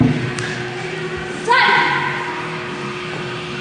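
A single sharp thud just after the start, the loudest thing heard, then a brief voice sound a little under two seconds in, over a steady faint hum in a large room.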